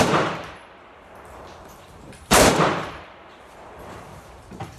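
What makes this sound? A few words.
rifle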